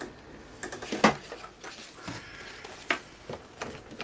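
Paper journal pages being handled by hand: scattered light knocks and paper rustles, the sharpest knock about a second in.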